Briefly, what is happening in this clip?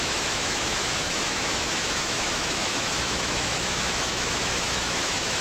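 Loud, steady static hiss from the analog FPV video receiver's audio channel, recorded by the EV800D goggles.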